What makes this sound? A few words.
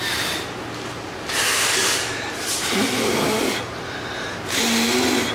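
heat gun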